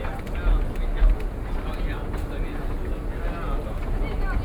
Zhongshan Dist., Taipei City - In the underground mall
Underground shopping street, From the station to department stores, Binaural recordings, Sony PCM D50 + Soundman OKM II ( SoundMap20131031- 10)